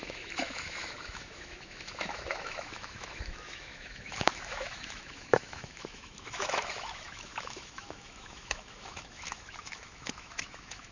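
Irrigation water from a borewell pipe flowing and trickling across a muddy field channel. Scattered splashes and knocks come from a hoe working the wet mud to open and close the channel.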